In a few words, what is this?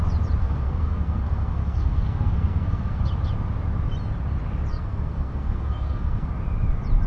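wind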